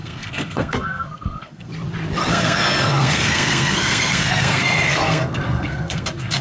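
Electric drill running steadily for about three seconds, starting a little under two seconds in. Before it come a few scattered knocks, as of roof tiles and tools being handled.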